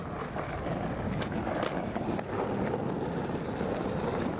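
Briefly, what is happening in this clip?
Skateboard wheels rolling over paving stones, a steady rumbling grind, with a few sharp clacks.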